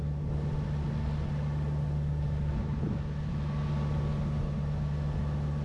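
Sailboat's auxiliary engine running steadily under way while motor sailing, a constant low hum with the wash of water along the hull.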